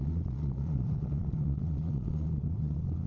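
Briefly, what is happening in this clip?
Motorcycle engine running at a steady cruise, a constant low drone with wind and road hiss that swells and fades.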